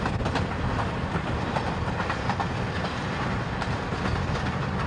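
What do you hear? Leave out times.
Container freight train's wagons clattering past a car driving alongside, in a loud steady roar of wheels, road and wind noise with rapid clicks of wheels over the rail joints.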